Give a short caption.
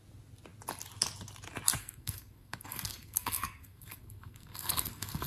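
Hands squeezing and kneading sticky slime and pressing slime hearts out of a plastic heart-shaped mold, making irregular wet, sticky clicks and squelches.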